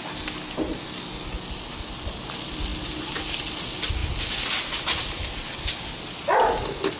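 Asparagus sizzling in olive oil in a hot cast iron wok over charcoal: a steady hiss with scattered small crackles and one louder pop about six seconds in. The sound fades away near the end.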